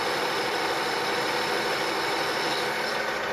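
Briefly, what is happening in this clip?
Lathe spindle and headstock gearing running steadily, a general-purpose lathe converted to CNC with an inverter-driven spindle; a steady mechanical whir with several held tones.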